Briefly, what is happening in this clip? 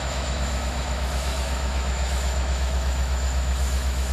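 Canadian Pacific SD70ACU diesel-electric locomotive (EMD 16-710 prime mover) rumbling low as it moves off with its tank cars, the sound fading as it draws away.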